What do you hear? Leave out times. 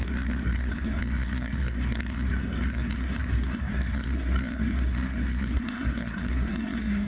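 Yamaha Apex snowmobile's four-stroke four-cylinder engine running at steady trail speed under wind and track noise.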